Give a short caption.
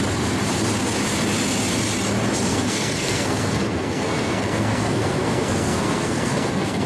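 Freight trains rolling past at close range: double-stack container cars and loaded coal hoppers, with steady wheel clatter over the rails and some wheel squeal.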